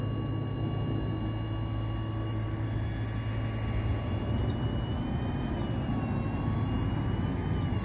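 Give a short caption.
A truck engine running continuously nearby, its pitch rising and falling several times.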